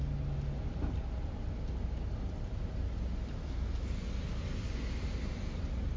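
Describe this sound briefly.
Steady background noise of street traffic.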